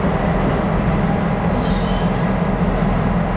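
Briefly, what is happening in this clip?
Air horns of a Reading & Northern EMD F-unit locomotive set sounding three blasts.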